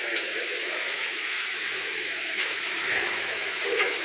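Steady, loud hissing noise in an underground mine tunnel, with a few faint clicks.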